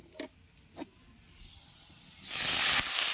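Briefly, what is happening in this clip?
A few metal clinks.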